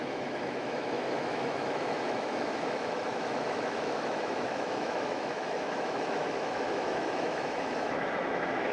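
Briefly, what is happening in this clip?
Air-horn blast from an RC model truck's sound module.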